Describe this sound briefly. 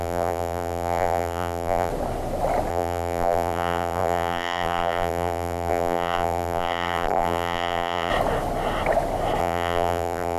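Water sloshing and gurgling against a float tube, with scattered light knocks and clicks.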